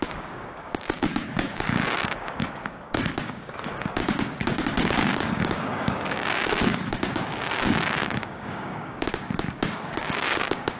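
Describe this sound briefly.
Fireworks going off in rapid volleys of bangs and crackling aerial bursts.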